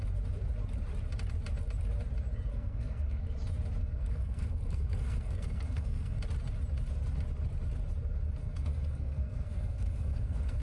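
Intercity coach in motion, heard from inside the cabin: a steady, loud low rumble of engine and road noise, with faint light rattles through it.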